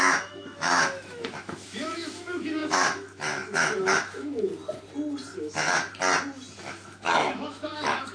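A West Highland White Terrier chewing a rubber squeaky toy, biting down on it again and again for a string of sharp, high squeaks, about seven in all, some coming in quick pairs.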